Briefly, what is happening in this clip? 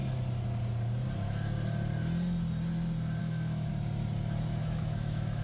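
Vehicle engine running while driving on a dirt road, heard from inside the cab, its note rising and falling several times with the throttle.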